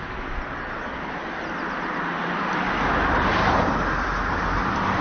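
A road vehicle driving past, its tyre and engine noise swelling to a peak about midway and easing off toward the end.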